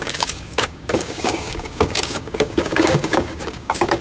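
Paper documentation and cardboard packaging being handled and set aside: irregular rustling with scattered short clicks and knocks.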